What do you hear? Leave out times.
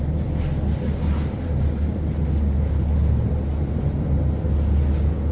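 ThyssenKrupp passenger elevator car travelling upward, with a steady low rumble and hum from the ride.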